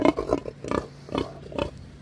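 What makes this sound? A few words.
pig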